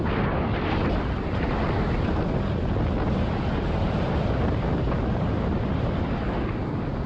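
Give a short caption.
Wind rushing over the camera's microphone as an electric scooter is ridden at speed: a steady, loud rumble of wind noise.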